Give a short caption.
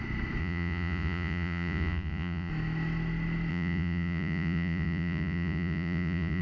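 Motorcycle engine running steadily through a ride on a winding road.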